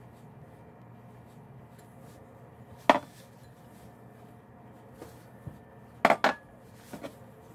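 Sharp knocks and clinks of kitchenware being handled: one loud knock about three seconds in, two quick knocks a few seconds later, and a fainter one near the end.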